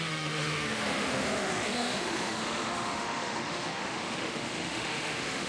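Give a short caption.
A group of Honda cadet karts with small four-stroke engines passing at speed, a steady high-revving engine note.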